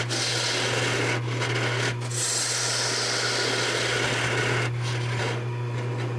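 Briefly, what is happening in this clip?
Jet wood lathe motor running with a steady hum while a carbide chisel scrapes and cuts the spinning wood blank, the scraping noise starting and stopping abruptly many times.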